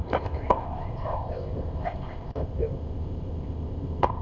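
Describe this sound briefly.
Pickleball paddles striking the hard plastic ball in doubles rallies: sharp, short pops.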